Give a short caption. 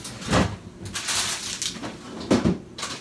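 Kitchen handling noises.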